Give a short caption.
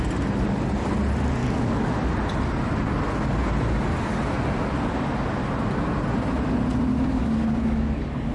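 Street traffic: car engines running and passing on a city street as a steady rumble.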